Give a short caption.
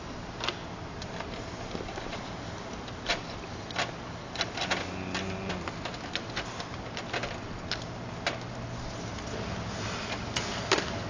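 Kitchen clatter of hard objects being handled.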